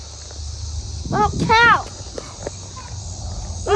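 Steady high chirring of crickets in the background. A high voice gives a short two-part call about one and a half seconds in, and a louder voice starts right at the end.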